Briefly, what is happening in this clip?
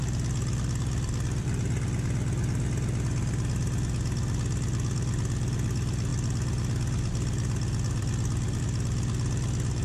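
Boeing Stearman biplane's radial engine and propeller running steadily: a constant low drone with a dense rushing noise over it.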